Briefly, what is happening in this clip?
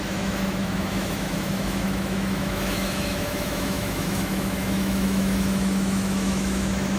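Steady hum of factory machinery, a constant low drone over a wash of noise.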